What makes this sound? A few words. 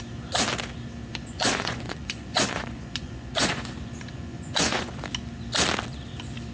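ferro rod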